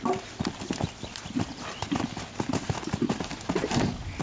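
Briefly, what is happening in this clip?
Horse cantering under a rider on a sand arena.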